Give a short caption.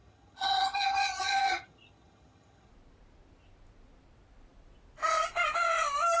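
Roosters crowing in turn.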